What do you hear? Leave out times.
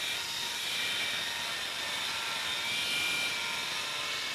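Handheld power saws, among them a compact Bosch circular saw, cutting through plywood. They come in several stretches of steady motor whine and blade noise, broken off abruptly by short silences.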